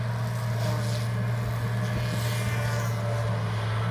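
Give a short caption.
Feller buncher's diesel engine running steadily under load.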